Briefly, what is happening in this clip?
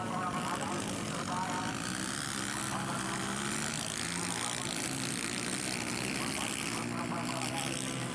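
Dirt bike engines revving up and falling back over and over as the riders work the throttle and shift through the track's turns and jumps.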